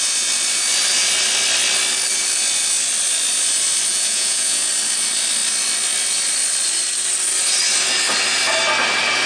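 Table saw ripping a 2x4 lengthwise at an angle of about 35 degrees, the blade cutting through the wood with a steady saw noise.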